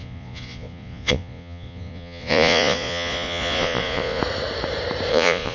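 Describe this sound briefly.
Colour smoke bomb hissing steadily as it burns and pours out smoke.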